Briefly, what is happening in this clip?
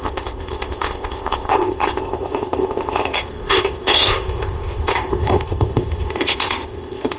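Scattered small clicks and taps of hand work: screws being backed out of a metal robot chassis with a hex driver and set down on a wooden bench, with plastic parts handled in between.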